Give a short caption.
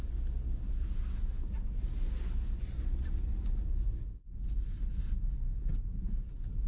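Car cabin noise while driving: a steady low rumble of engine and road.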